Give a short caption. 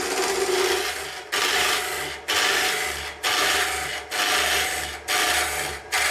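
Wood lathe spinning a wooden blank while a TurnMaster tool's tungsten carbide square cutter cuts it down to round, making a continuous scraping cut as shavings come off.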